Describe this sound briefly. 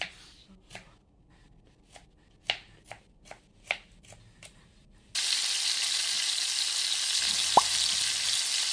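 A knife slicing garlic cloves on a cutting board, a string of sharp knocks at uneven intervals.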